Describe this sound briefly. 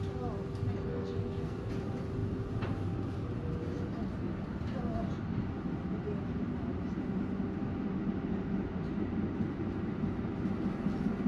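Interior running noise of a 1987 Valmet-Strömberg MLNRV2 articulated tram under way: a steady rolling rumble of wheels on rails and running gear.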